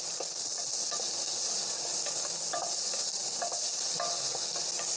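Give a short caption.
Diced onions and celery sizzling in butter in a stainless steel pot, sweating over the heat, while a wooden spoon stirs them and knocks against the pot.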